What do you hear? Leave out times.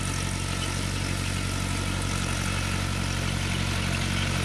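Farm tractor engines running steadily while pulling hay machinery.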